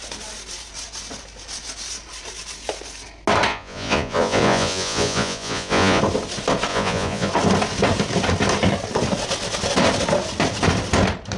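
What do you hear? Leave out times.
Soapy sponge scrubbing stainless steel pot lids and trays, with metal clinks and clatters as the pieces are handled.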